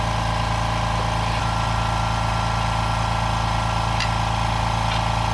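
Air compressor running steadily with an even mechanical hum, and a single light click about four seconds in.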